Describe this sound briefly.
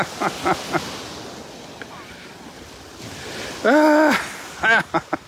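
A man laughing.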